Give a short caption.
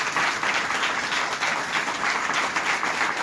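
Audience applauding.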